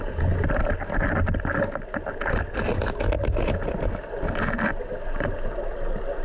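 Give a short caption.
Rushing river water heard by a camera submerged in a waterfall's plunge pool: a steady, muffled, low rumble with scattered clicks and knocks.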